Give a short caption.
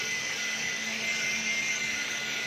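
Workshop machinery running steadily: an even rushing noise with a high, steady whine over a low hum.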